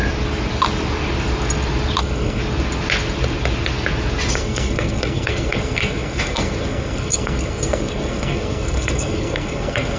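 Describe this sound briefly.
Scattered light clicks and taps from handling glass ink bottles and a dropper over a work surface, with metal bangles clinking on the wrist.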